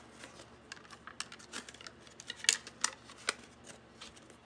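Rubber bands being stretched and wrapped around a cardboard circle, snapping against the cardboard in a scatter of sharp clicks, the loudest a little under three seconds in and again about half a second later.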